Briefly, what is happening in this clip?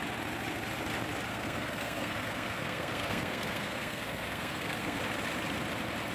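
Small diesel engine driving a paddy thresher, running steadily while rice stalks are fed into the threshing drum.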